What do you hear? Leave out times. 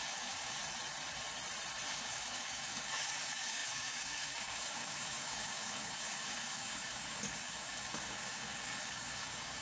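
A beef roast sizzling steadily as it browns in hot olive oil in a stainless steel frying pan.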